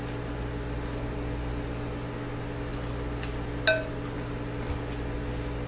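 A steady electrical hum with a few light clinks of cups and dishes at a snack table; the sharpest clink, about three and a half seconds in, rings briefly.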